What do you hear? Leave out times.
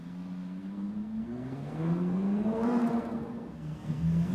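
Supercar engines revving and accelerating hard through the gears.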